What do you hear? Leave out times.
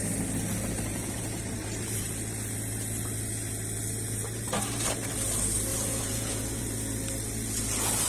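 New Holland Kobelco E50.2 mini excavator's diesel engine running steadily under load as the hydraulics lift a bucket of ditch silt and reeds and swing it to the bank. A few short knocks stand out.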